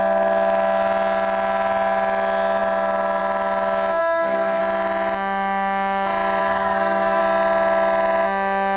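Ship's horn blowing one long, steady blast, its tone shifting a few times.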